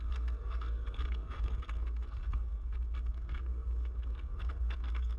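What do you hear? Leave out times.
Wind buffeting the microphone of a handlebar-mounted action camera on a moving bicycle: a steady, loud low rumble with tyre and road noise.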